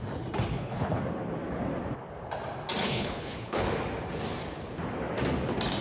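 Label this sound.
skateboard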